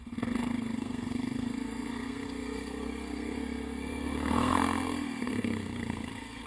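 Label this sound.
ATV engine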